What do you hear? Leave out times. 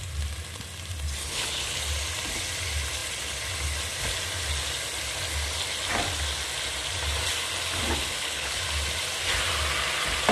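Squid strips frying in hot oil in a stainless steel pot.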